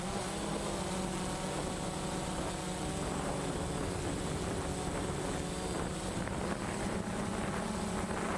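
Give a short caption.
DJI Phantom quadcopter's motors and propellers buzzing steadily, heard from the drone itself, with wind buffeting the microphone.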